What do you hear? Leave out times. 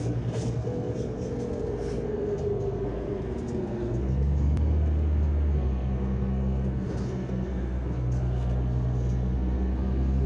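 City bus engine and drivetrain heard from inside the bus while riding.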